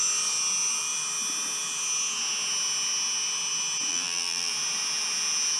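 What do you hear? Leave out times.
Dremel rotary tool running at high speed, its small grinding bit held against the scuffed lip of an alloy wheel to grind off burrs.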